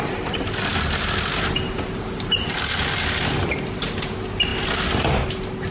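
Fabric roller blind being raised by pulling its bead chain: three rattling pulls about two seconds apart, with a sharp knock about five seconds in. A faint steady hum runs underneath.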